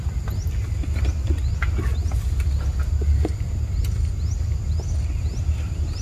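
Forest ambience: a steady high insect drone, a short rising chirp repeating roughly once a second, scattered light clicks, and a constant low rumble.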